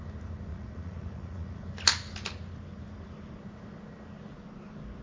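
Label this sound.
rifle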